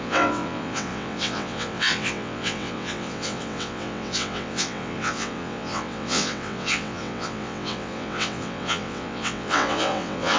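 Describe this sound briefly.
A person eating ramyun noodles close to the microphone.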